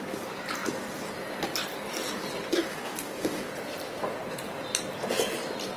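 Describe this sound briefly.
Eating by hand from a steel plate: fingers mix and scoop rice with fish curry, with scattered light clicks and scrapes on the plate and wet mouth sounds of chewing.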